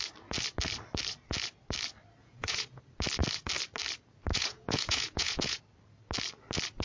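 Typing on a smartphone's on-screen keyboard: a quick, irregular run of short, sharp key-tap clicks, about two or three a second.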